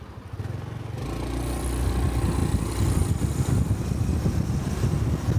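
Honda 125 cc Cub motorcycle's single-cylinder engine running, quieter at first, then picking up and growing louder from about a second in, with wind noise on the microphone.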